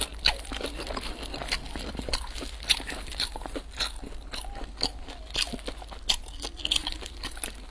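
Crisp fried pastry crust being bitten and chewed, a dense run of small sharp crunches and crackles with wet chewing between them.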